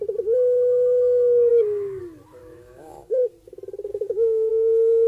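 Puter pelung, a Barbary dove (Streptopelia risoria), cooing loudly. Twice, a quick stuttering run of notes swells into one long, held coo that slides down in pitch at the end, with a couple of short coo notes between the two.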